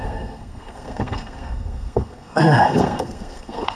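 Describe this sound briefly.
Water splashing and sloshing against the side of a fishing boat as a hooked striped bass is pulled to the hull and lifted by hand.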